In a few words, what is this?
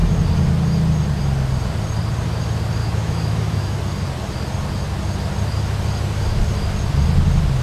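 wind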